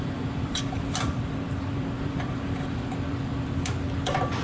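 Light metallic clicks and ticks as a brake pad is seated into the caliper bracket against its anti-rattle clip: a couple about a second in and a small cluster near the end. A steady low hum sits underneath.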